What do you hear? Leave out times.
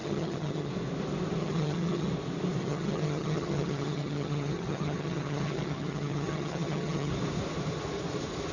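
DB class 422 electric multiple unit rolling along the rails.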